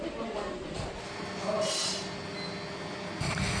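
15-inch-gauge miniature railway train running on the track: a steady low rumble with a brief hiss about two seconds in, getting louder shortly before the end.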